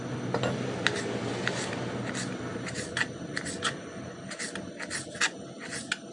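Kitchen knife slicing a deseeded tomato into strips on a plastic cutting board: faint, irregular clicks and taps as the blade goes through the flesh and meets the board, coming closer together from about two and a half seconds in.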